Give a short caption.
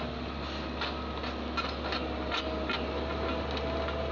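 New Holland skid-steer loader's diesel engine running under load as it carries and tips a bucket of compost material, its pitch rising and falling as the operator works the throttle and hydraulics.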